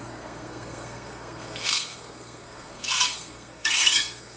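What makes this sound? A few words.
road roller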